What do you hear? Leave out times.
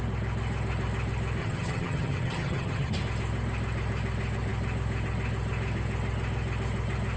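Tractor engine idling steadily, with a few short sharp knocks over it.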